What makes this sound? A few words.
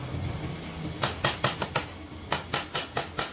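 knocking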